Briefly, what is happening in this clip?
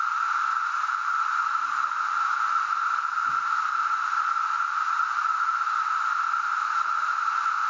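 Chorus of 17-year periodical cicadas: a loud, steady drone of many insects singing together, holding one even pitch without a break.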